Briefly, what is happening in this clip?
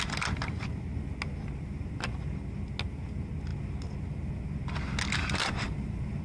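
Small toy coffee cups being picked out of a clear plastic packaging tray and set down on a table: scattered light clicks and taps in a few small clusters.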